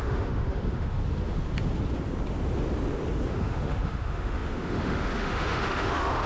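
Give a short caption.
Headwind buffeting the microphone of a cap-mounted GoPro while riding.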